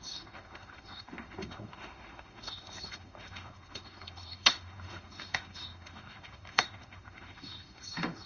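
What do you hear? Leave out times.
Aluminium pot of moringa-pod curry bubbling at a boil.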